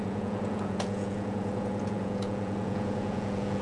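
Steady low electrical hum from running valve amplifier test gear on the bench, with a single click about a second in.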